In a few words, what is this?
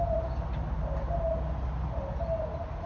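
dove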